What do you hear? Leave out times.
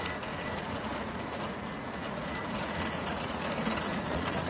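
Utility cart rolling over asphalt, its casters and shelves rattling, growing slowly louder as it comes closer.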